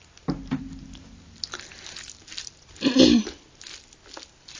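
A woman's short, low hum about half a second in, then a louder throat-clearing sound about three seconds in. Faint wet squishes and clicks come from rice and dal being mixed by hand.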